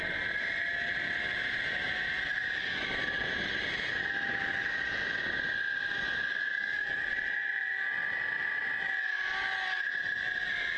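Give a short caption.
Zipline trolley's pulley wheels rolling along the steel cable at speed: a steady high whine with fainter tones that drift slowly in pitch, over the rush of wind on the microphone.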